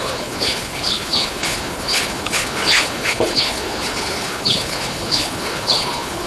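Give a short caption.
A small brush scrubbing the metal mechanism inside an old Philips record player's turntable deck.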